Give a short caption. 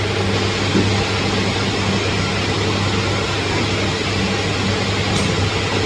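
Steady electrical hum and fan noise from running equipment, likely the cooling fans of an idle fiber laser marking machine and its desktop computer.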